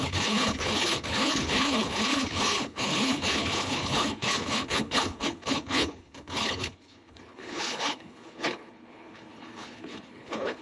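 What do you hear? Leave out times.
Steel drain-snake cable scraping as it is pulled back through a rag out of a grease-clogged sink drain line.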